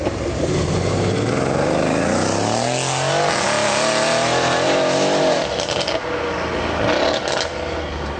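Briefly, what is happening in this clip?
Several performance cars accelerating hard one after another.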